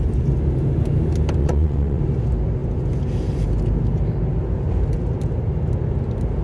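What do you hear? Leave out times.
Steady low rumble of road and engine noise inside a moving car, with scattered light ticks.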